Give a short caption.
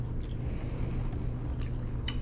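Eating steamed blue crab: scattered small cracks and clicks of shell being opened and picked.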